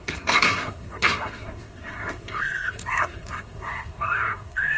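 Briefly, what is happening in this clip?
Newborn Labrador Retriever puppies, five days old, squeaking and whimpering while they nurse, in many short, high cries that slide up and down in pitch.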